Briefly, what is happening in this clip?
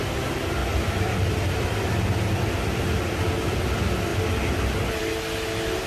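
Steady rushing of the Rain Vortex, a very tall indoor waterfall plunging from a glass dome into a pool below.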